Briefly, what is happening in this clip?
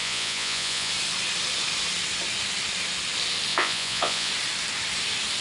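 Raw chicken pieces sizzling steadily in hot oil and masala as they are stirred in the pan.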